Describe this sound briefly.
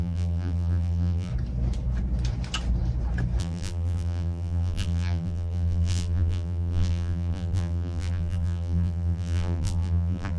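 Close-miked chewing of juicy fresh fruit: wet mouth clicks and small crunches come irregularly throughout, over a steady low hum.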